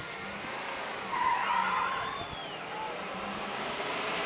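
Two pre-1960s hot rods launching side by side in a drag race, their engines running under acceleration. A brief high tire squeal rises and falls about one and a half seconds in.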